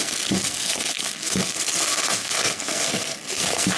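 Plastic bubble wrap crinkling and rustling as it is handled and unwrapped from a boxed figure, with irregular crackles and a few sharper clicks.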